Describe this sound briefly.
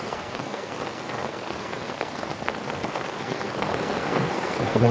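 Steady rain falling, an even hiss throughout.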